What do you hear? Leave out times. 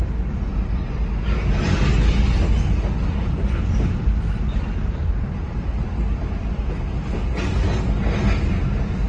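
Freight train of covered hoppers and tank cars rolling through a level crossing: a steady low rumble of wheels on rail.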